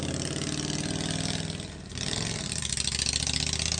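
Motor vehicle engine running steadily at close range, dipping briefly about two seconds in and then carrying on.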